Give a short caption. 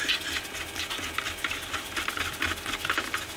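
Screws being driven back into a Class D amplifier board: a run of light, irregular clicks and taps from the screwdriver and small metal parts.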